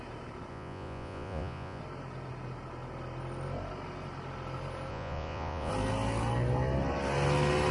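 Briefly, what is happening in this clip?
Two-stroke engine of a 1967 Ski-Doo Olympic snowmobile running under way.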